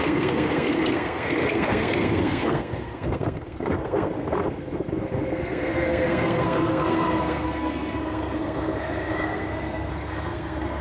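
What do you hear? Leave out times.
VIA Rail passenger train headed by a GE P42DC diesel locomotive approaching and speeding through a station.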